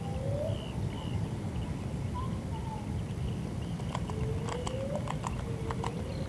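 Short rising animal calls repeat every second or so over a low steady background, with a run of quick sharp clicks in the second half.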